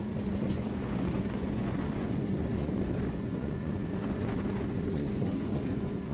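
Boat outboard motor running at speed, a steady engine drone under heavy wind buffeting on the microphone, with occasional light knocks as the hull rides over chop.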